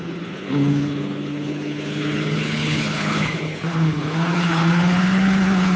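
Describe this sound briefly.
Engine of a side-by-side (SSV) rally buggy running hard across desert sand, its note mostly holding steady but dipping and rising in places. The sound changes abruptly several times as the shots change.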